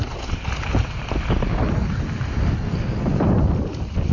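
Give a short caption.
Wind buffeting the camera microphone as a Cube Stereo mountain bike runs fast downhill on a dirt and gravel trail, with tyre noise and short knocks and rattles from the bike over bumps.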